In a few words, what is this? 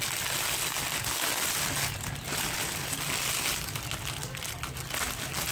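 plastic wrap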